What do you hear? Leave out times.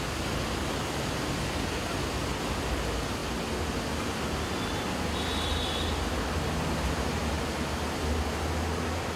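Steady rain falling, a continuous hiss, with road traffic passing below.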